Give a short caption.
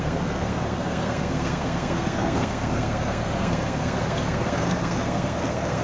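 Deutz-Fahr Agrolux 80 tractor engine running under steady load, driving a Shaktiman Tusker rotavator that churns banana stalks and residue into the soil.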